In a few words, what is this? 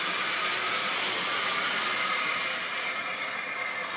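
model train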